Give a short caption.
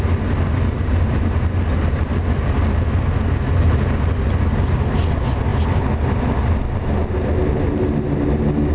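Turboprop airliner's engines heard from inside the cabin while taxiing after landing.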